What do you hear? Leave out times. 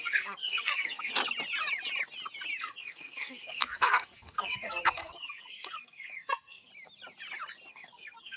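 A flock of chickens clucking.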